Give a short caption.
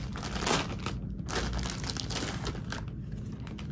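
Plastic packaging crinkling and rustling as a poly mailer and a clear plastic sleeve are handled and opened.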